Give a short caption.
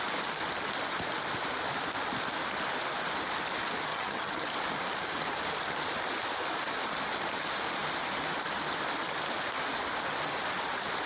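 Small rocky stream flowing over stones.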